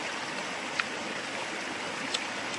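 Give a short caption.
Steady rushing of a stream.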